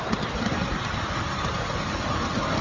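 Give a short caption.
Garden-scale model train running along its track: a steady rolling hum.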